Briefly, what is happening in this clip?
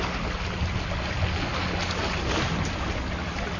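Sea water sloshing against breakwater rocks, with wind noise and a steady low hum underneath. A small hooked sea bream splashes at the surface as it is reeled in and lifted out of the water.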